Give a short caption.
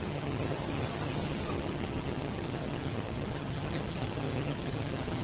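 Wind buffeting the phone's microphone: a steady rushing rumble.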